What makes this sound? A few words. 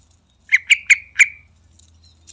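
bulbul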